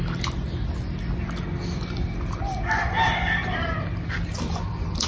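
An animal call, about a second long, a few seconds in, over a steady low hum, with a few short clicks.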